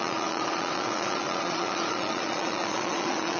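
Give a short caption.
Belt-driven textile carding machine running steadily: a loud, constant mechanical noise with a steady hum and a high hiss from the spinning drums and pulleys.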